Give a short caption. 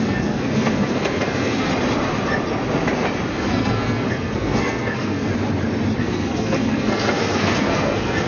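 Freight train cars rolling past, a steady rumble with the wheels clacking over rail joints.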